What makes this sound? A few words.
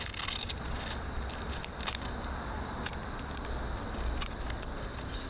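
insects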